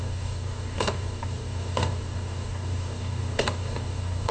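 Computer mouse clicking four times, single sharp clicks about a second apart, over a faint steady low hum.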